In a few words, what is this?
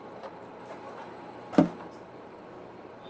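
knock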